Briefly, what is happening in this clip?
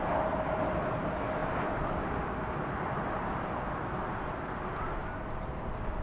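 Jet airliner passing low on landing approach.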